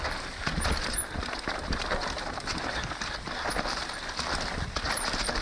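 Full-suspension mountain bike riding fast down a rough dirt trail: tyres rushing over dirt, roots and rocks, with a steady clatter of chain and frame knocks and wind noise.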